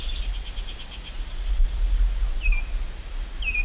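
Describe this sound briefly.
Wild songbirds calling.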